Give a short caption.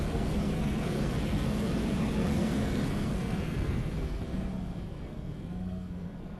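2023 Honda Civic Type R's stock turbocharged 2.0-litre four-cylinder under hard acceleration on track, its pitch rising in several long runs broken by gear changes, over steady tyre and road noise.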